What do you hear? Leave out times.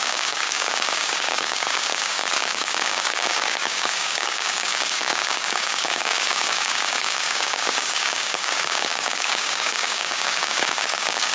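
Steady rain falling, a dense, even patter of many small drop impacts.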